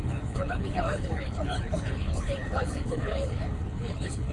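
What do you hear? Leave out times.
Cabin sound of a Sydney Metro train running at speed on an elevated track: a steady low rumble.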